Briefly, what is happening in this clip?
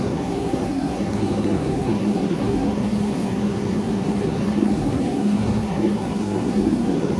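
Supercharged 4.8-litre LS V8 with an Eaton M90 Roots blower running steadily on an engine dyno, a check run after fitting 799 cylinder heads.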